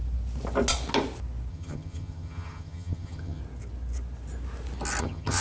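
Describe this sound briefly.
Metal hand tools working a car's rear stabilizer link bolts.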